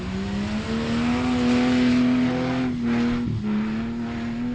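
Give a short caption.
An off-road vehicle's engine revving up.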